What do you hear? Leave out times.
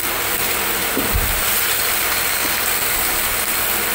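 Chop suey sauce boiling in a wok, a faint steady bubbling hiss.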